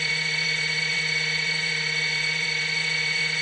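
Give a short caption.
O.S. brushless electric motor, running without a propeller, starting up on its timer.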